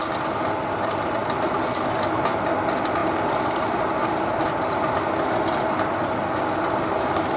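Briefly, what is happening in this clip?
Lamb pieces sizzling steadily as they brown in hot oil in a heavy enamelled pot, with scattered sharp pops.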